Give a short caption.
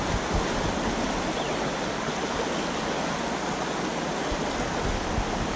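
Steady rush of a fast-flowing river running high over a shallow stony riffle.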